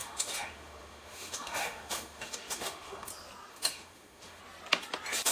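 Close-up eating sounds: noodles slurped in a few short bursts, with chewing and scattered sharp clicks of chopsticks on a bowl.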